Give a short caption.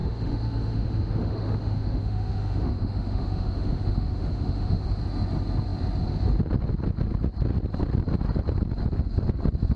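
Wind buffeting the microphone of a camera on a BMW R1200GS at road speed, with the motorcycle's engine running underneath.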